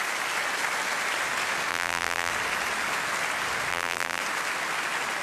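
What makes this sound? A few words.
audience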